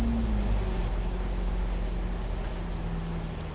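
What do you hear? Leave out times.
A Hong Kong double-decker bus, an Alexander Dennis Enviro500 MMC, heard on board as it drives: a steady engine and drivetrain drone.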